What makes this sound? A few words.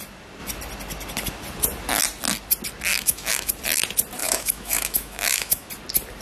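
scissors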